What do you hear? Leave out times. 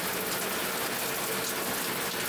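Steady rain: a dense patter of individual drops ticking on a surface over an even hiss, unchanging throughout.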